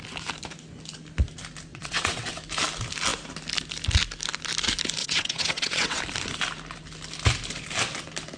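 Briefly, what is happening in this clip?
Trading-card pack wrappers from 2020 Topps Gypsy Queen baseball being torn open and crinkled.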